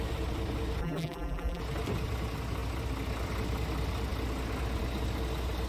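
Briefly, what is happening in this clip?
Scania R tractor unit's engine idling steadily.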